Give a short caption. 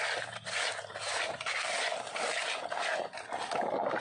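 Muddy water sloshing and splashing as a hand rubs wet sand out of a plastic toy dump truck's tipper bed in shallow water, with small gritty scrapes against the plastic.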